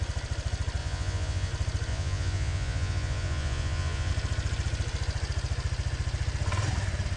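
Honda Vario 125 scooter's single-cylinder four-stroke engine idling steadily through its freshly repaired muffler, with an even, rapid exhaust pulse. The engine gets briefly louder twice near the end.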